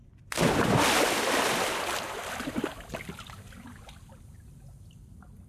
splash body dive into water pool
recorded with Sony PCM-D50, Tascam DAP1 DAT with AT835 stereo mic, or Zoom H2
dive, body, water, into, pool, splash